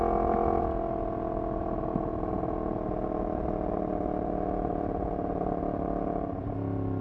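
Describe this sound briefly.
Yamaha MT-10's crossplane inline-four through a decat full exhaust system, under way.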